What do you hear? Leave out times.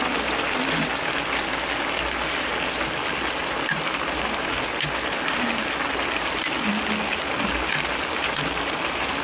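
A big pot of rice pilaf with raisins and carrots sizzling and steaming as a metal skimmer stirs it, with occasional light clinks of metal on the pot.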